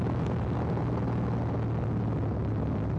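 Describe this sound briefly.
Cessna L-19 Bird Dog's six-cylinder piston engine and propeller droning steadily in cruise, heard loud from inside the cabin with rushing air.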